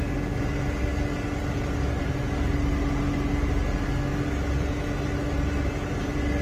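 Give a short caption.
Front-loader tractor engine running steadily, heard from inside the closed cab, with a constant hum over a low rumble.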